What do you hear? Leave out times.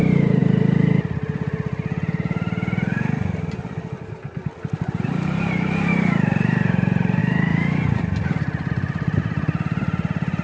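Small motorcycle engine running as the bike rides along a dirt track, with wind and road noise.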